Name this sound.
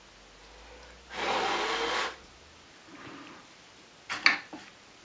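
blowing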